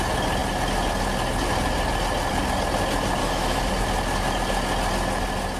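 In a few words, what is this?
train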